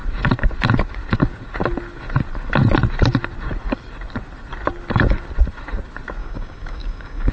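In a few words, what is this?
skate wheels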